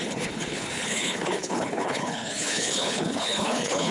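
Electric radio-controlled monster trucks racing on a dirt track: motor and gear whines rising and falling as the drivers throttle on and off, with a few sharp knocks as the trucks hit and land off the jumps.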